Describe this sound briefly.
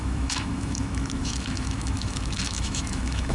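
Metal spoon clinking and scraping in a plastic instant-noodle pot as someone eats, a few short clicks over a low steady room hum.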